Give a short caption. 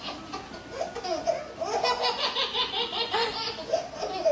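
A baby belly-laughing hard, in long bursts of quick, evenly repeated pulses, with rising and falling squeals in between.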